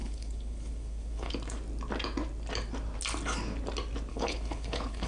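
Chewing and biting into cheesy Chicago-style pizza, close to the microphone: irregular small clicking mouth sounds, sparse at first and busier from about one and a half seconds in.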